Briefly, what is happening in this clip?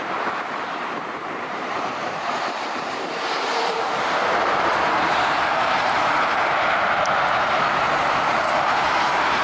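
Motorway traffic passing below.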